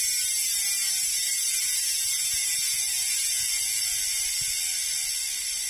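Industry 9 Hydra rear hub (690 points of engagement) freewheeling as the wheel is spun by hand with the cassette held still: a loud, high-pitched, raucous ratcheting buzz from the freehub that slowly drops in pitch and fades as the wheel coasts down.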